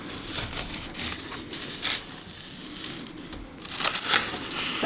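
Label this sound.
paper tearing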